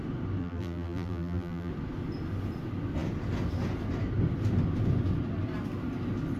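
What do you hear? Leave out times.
Inside a 1987 Valmet-Strömberg MLNRV2 thyristor-controlled articulated tram running on street track: a steady rumble of wheels and running gear.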